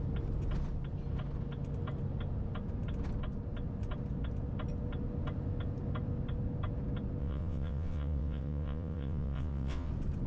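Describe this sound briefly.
Renault T High 520 truck's six-cylinder diesel engine running with a steady low rumble.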